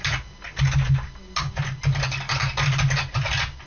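Keystrokes on a computer keyboard, a run of irregular clicks as an Excel formula is typed in.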